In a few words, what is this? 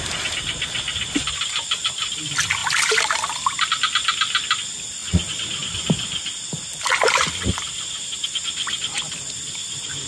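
frogs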